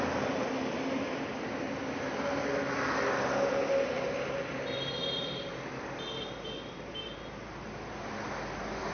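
Road traffic: the steady hum of motor vehicle engines going by, with a few short high-pitched beeps about five to seven seconds in.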